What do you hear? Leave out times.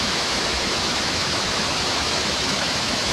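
Small waterfalls cascading into a rocky stream pool: a steady rush of water.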